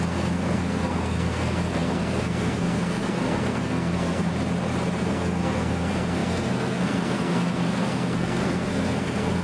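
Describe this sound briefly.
John Deere D125 riding lawn tractor's engine running steadily at one constant speed while mowing, with no revving or pauses.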